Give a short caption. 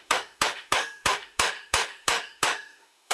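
Hammer tapping a nut down into a drilled hole.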